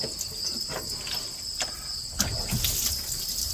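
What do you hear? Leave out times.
Engine coolant trickling and dripping out of a Ford 385-series big-block V8 as its cylinder head is broken loose from the block, with scattered small drips and clinks.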